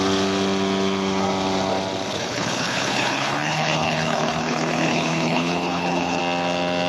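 Engines of large-scale radio-controlled WW2 warbird models running as the models taxi, a steady propeller-engine drone whose pitch rises and falls several times with the throttle, more than one engine heard at once.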